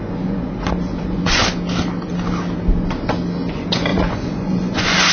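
Quick rubbing strokes made by hand. A few short rubs and light taps come first, then a denser, louder run of rapid strokes about five seconds in that lasts about a second.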